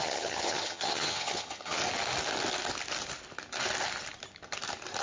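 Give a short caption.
LEGO pieces clattering onto a wooden tabletop as a plastic bag of parts is emptied.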